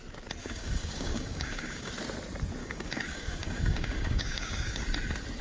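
Full-suspension mountain bike riding fast down a leaf-covered dirt trail: a steady low rumble of tyres over the ground, with scattered sharp clicks and rattles from the bike.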